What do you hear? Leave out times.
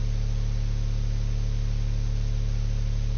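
Steady low electrical mains hum with its overtones, under a constant hiss: recording noise with no other sound.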